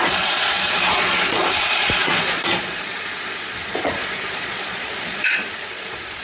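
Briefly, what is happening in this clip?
A metal spatula stirs and scrapes grated-carrot halwa in a metal kadhai as the added ghee sizzles steadily, with scattered sharp clicks of the spatula against the pan.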